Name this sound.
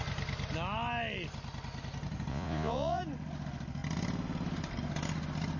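garden tractor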